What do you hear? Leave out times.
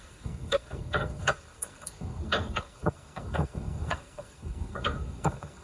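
Scattered, irregular clicks and taps of hand tools on metal during tractor repair work.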